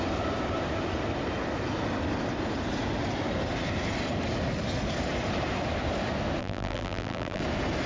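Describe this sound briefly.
CSX freight train rolling past at speed: a steady rumble with the clickety-clack of freight cars on the rails and faint wheel squeal at times.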